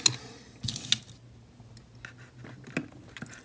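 1:64 die-cast metal model cars being handled and moved on a tabletop, giving a scatter of light, irregular clicks and taps as they touch the table and one another.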